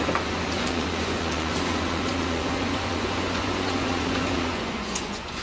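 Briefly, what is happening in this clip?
Steady low mechanical hum of running machinery.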